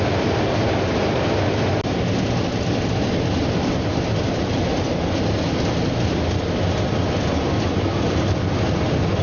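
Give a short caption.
Class 33 diesel locomotive's engine running under way, heard from inside the driving cab: a steady low drone with rail and cab noise.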